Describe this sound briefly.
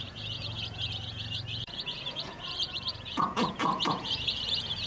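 Many baby chicks peeping constantly in a dense, high-pitched chorus.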